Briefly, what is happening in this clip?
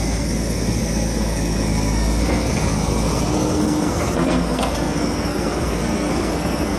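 JCB backhoe loader's diesel engine running steadily while the backhoe digs in a rocky stream bed, with a few sharp knocks of the bucket against stone.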